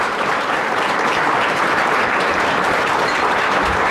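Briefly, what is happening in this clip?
Audience applauding, a dense patter of many people clapping.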